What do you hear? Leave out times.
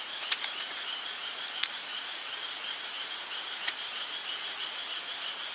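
Wood fire crackling, with scattered sharp pops over a steady hiss.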